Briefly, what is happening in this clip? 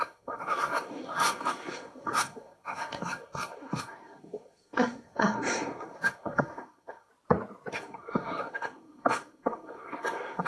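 Soft pastel stick scraping across sanded Pastelmat paper in short, scratchy strokes, in clusters with brief pauses between them.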